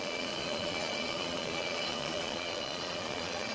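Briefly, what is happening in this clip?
Freight train of tank cars rolling past at close range: a steady rumble of steel wheels on rail, with several steady, high squealing tones from the wheels running over it.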